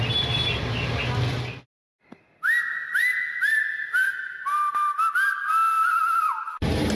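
A run of about seven overlapping whistle tones. Each starts with a quick upward swoop and holds, and the tones step down in pitch, the last one sliding down. Before them there is about two seconds of busy street background, then a brief silence, and the background returns near the end.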